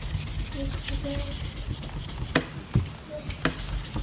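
Magic eraser wet with rubbing alcohol scrubbing Sharpie off a cabinet door: quick, faint back-and-forth rubbing strokes. Three sharp light knocks come in the second half.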